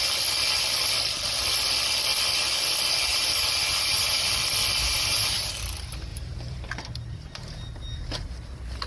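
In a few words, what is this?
power tool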